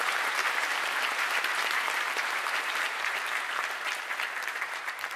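Audience applauding, a dense patter of many hands that thins out and dies away near the end.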